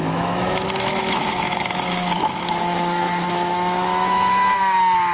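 Electric juicer motor running steadily while pressing pomegranate juice, its pitch sliding down near the end as the motor winds down.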